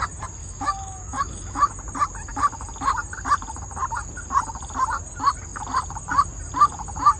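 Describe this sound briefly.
White-breasted waterhen calling.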